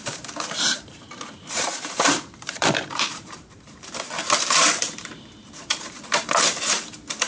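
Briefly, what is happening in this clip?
Action figures and their plastic packaging being handled, giving irregular clicks, taps and rustling.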